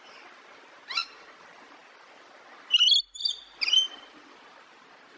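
Rainbow lorikeet calling: one short call about half a second in, then a quick run of loud, sharp calls between about two and a half and three and a half seconds in, over a faint steady hiss.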